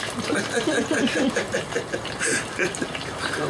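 Laughter and voices calling out, over a light crackle of food frying in the hot oil of an electric deep fryer.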